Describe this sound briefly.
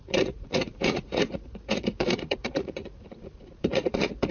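Scissor jack being wound up with its crank to lift a van.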